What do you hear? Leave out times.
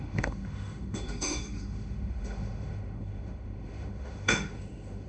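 Parts of a shoe rack knocking and clinking as it is being assembled: a handful of light clinks and knocks.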